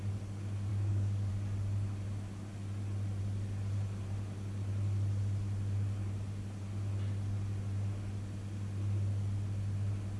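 Panasonic inverter microwave oven running: a steady low hum over an even hiss.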